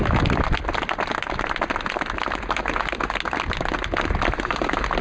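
A crowd applauding with many irregular hand claps, a little fuller in the first second and then thinning slightly.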